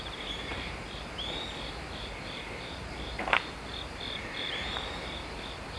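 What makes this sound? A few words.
insect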